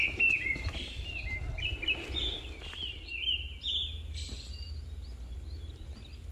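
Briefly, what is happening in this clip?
Small songbirds chirping and twittering in three bouts of quick high notes.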